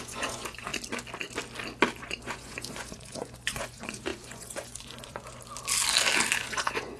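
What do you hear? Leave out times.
Close-miked mouth sounds of eating saucy cheese mi goreng noodles: steady wet, sticky chewing with many small clicks.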